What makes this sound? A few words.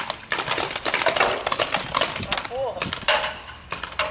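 paintball marker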